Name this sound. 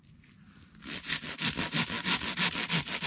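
blade on wood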